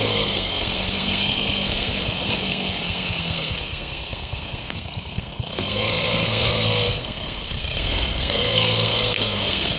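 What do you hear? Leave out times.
ATV engine revving up and falling back again and again while being ridden over snow, under steady wind rush on the microphone. A few sharp clicks are scattered through.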